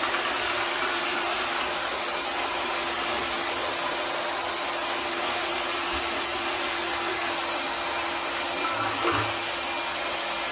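Flexible-shaft drain-cleaning machine running, its spinning cable scraping and grinding inside a washbasin drain pipe: a steady rasping noise with a steady hum under it, cutting off sharply near the end. The shaft is boring through a clog of white cement powder.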